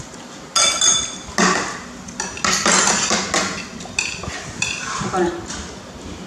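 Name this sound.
spoon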